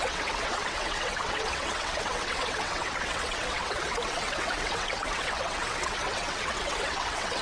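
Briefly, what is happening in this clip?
Shallow water flowing over small pebbles: a steady stream rush flecked with many tiny splashes and trickles.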